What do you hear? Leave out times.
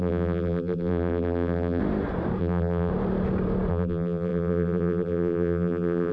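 KTM RC200 motorcycle's single-cylinder four-stroke engine running continuously while under way, its pitch shifting up and down with throttle and gear changes.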